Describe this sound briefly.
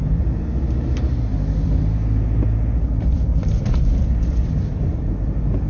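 Ford Ranger Wildtrak pickup under way: a steady low rumble of engine and road noise, its engine note shifting a little, with a few faint ticks.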